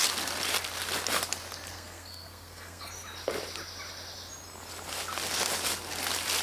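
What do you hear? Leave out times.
Rustling and crackling of leaf litter, undergrowth and cord being handled while a tarp corner is pegged out.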